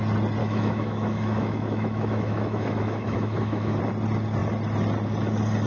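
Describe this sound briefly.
Combine harvester running steadily while harvesting rice: a constant, even engine drone with the noise of its working machinery.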